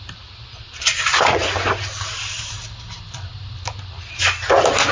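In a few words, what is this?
book pages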